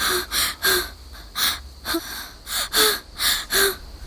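A woman gasping for breath in panic: a quick run of short, ragged gasps, several with a brief voiced catch in the throat.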